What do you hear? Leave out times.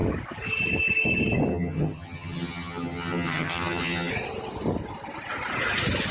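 Busy city road traffic heard from a moving cycle rickshaw: a continuous rumble of engines and tyres.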